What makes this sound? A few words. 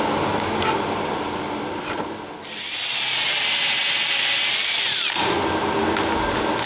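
drill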